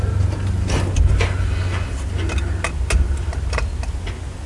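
Irregular light clicks and taps from handling an electric windshield wiper motor and its wire connectors, over a steady low hum.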